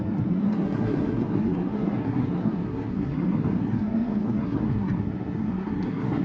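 2019 Jeep Grand Cherokee SRT's 6.4-litre HEMI V8 heard from inside the cabin while cruising, with its exhaust valve mufflers closed. It gives a low, steady drone mixed with road noise, and the engine note shifts a little about two and a half seconds in.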